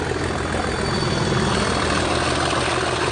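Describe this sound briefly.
A train of a Class 37 diesel locomotive and coaches passing close by at speed, building to a steady loud rumble of wheels and engine.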